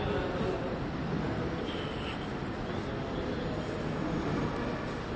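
Outdoor crowd ambience: a steady background din with faint, indistinct voices in the distance.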